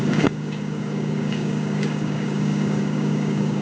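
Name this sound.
hum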